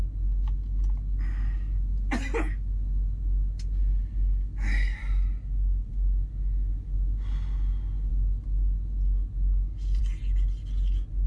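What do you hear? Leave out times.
Steady, pulsing low rumble of a semi truck's idling diesel engine heard inside the cab.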